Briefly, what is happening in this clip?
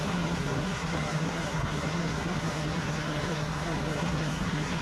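Steady machinery drone of a ship's machinery space, with a constant low hum.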